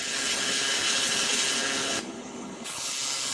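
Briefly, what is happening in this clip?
AC TIG welding arc on aluminum buzzing steadily while it is manually pulsed with the foot pedal.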